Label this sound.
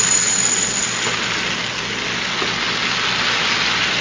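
kitchen timer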